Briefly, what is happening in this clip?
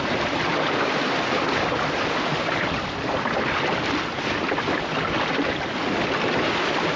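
Water rushing and splashing along the hull of a small clinker-plywood sailing dinghy under way in a choppy sea, mixed with wind buffeting the microphone: a steady rushing hiss full of small crackles, swelling and easing.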